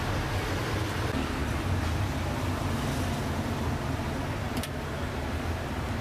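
Steady rumble of passing street traffic, with a single light click about three-quarters of the way through.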